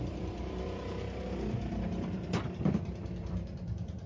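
A steady engine-like drone runs throughout, with two sharp knocks about half a second apart in the middle.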